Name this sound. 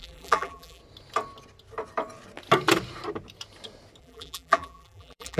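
spark plug lead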